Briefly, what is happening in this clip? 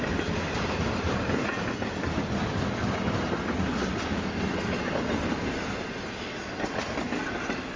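Double-stack intermodal well cars rolling past, their wheels clattering steadily over the rail joints.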